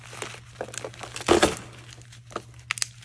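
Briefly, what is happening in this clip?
Hands squeezing and crushing dried, hardened reforms that have gone very crunchy with age.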